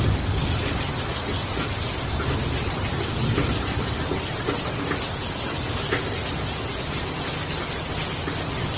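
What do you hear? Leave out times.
Steady rain falling on leaves.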